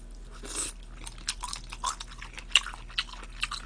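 Close-miked chewing of a mouthful of cream-sauce (carbonara) tteokbokki, with many small wet mouth clicks scattered throughout.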